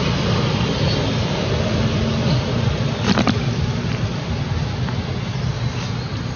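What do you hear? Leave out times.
Steady low rumble of road traffic, with a motor vehicle passing by.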